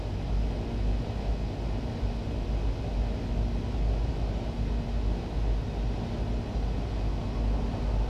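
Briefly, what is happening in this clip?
Two Goodman outdoor air-conditioning condenser units running together: a steady compressor hum and fan rush, with a slow regular pulsing in the hum.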